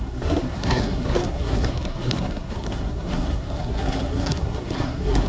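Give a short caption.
Four-wheel drive vehicle driving along a rough sandy dirt track, heard from inside the cabin: a steady low engine and tyre rumble with frequent knocks and rattles as it goes over bumps.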